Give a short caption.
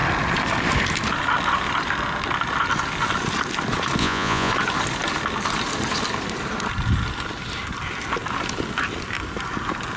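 Small diecast model SUV pushed by hand over sandy dirt, its wheels crunching and crackling on the grit with a steady stream of small clicks and scrapes.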